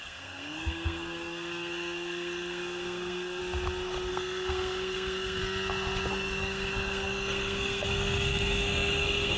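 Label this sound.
outboard motor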